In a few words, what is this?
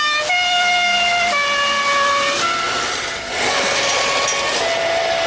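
melody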